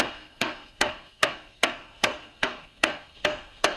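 Mallet striking the end of an Atlas 10F lathe's headstock spindle in a steady rhythm, about ten sharp knocks at roughly two and a half a second, each with a short ring. The blows are driving the spindle forward out of the headstock.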